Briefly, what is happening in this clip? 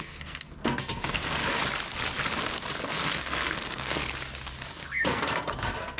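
Rubbish being handled in plastic wheelie bins.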